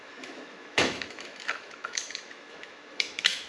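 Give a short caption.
Scattered clicks and knocks of hand work on a Can-Am Ryker handlebar as the stock grip is removed.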